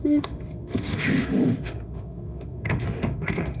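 A metal spoon clinking and scraping in a glass jar, with a few light clicks and a knock as the jar is set down on a plastic cutting board.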